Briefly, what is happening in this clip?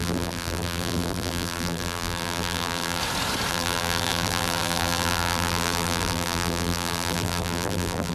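GM L94 6.2-litre V8 idling steadily, heard close up under the open hood.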